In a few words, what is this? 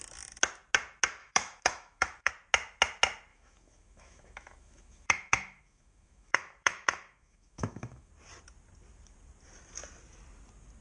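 ratchet wrench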